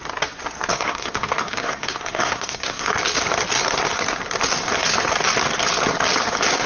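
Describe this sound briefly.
Green plastic MRE flameless ration heater bag crinkling as it is handled and squeezed.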